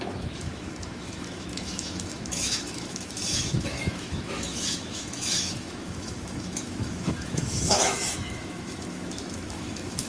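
Metal spatula scraping and clattering against a metal wok as diced coconut is stirred and fried in ghee, over a steady low sizzle. The scrapes come in an irregular string, the loudest about seven and a half seconds in.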